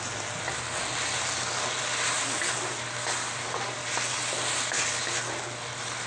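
Rice cake slices and bok choy sizzling in a hot wok as they are stir-fried, with the utensil scraping and knocking against the pan now and then.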